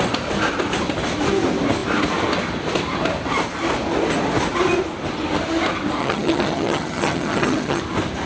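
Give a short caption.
A freight train of covered hopper cars rolls past, its wheels clicking and clattering over the rail joints in a steady run of sharp clicks.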